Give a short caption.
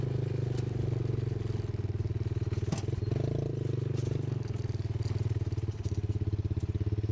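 Roketa 250cc buggy's CN250 single-cylinder four-stroke engine running under way, its note falling and rising several times with the throttle. Heavy wind noise and rattles from the bumpy ride are mixed in.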